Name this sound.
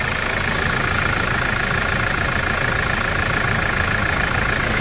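diesel engine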